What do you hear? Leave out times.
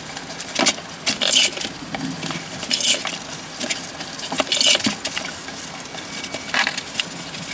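Grout float and sponge worked by gloved hands over a hexagonal mosaic tile shower floor, grouting and cleaning off the grout: irregular scraping and rubbing broken by sharp ticks and taps, in uneven clusters.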